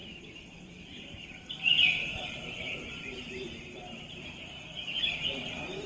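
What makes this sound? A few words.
bird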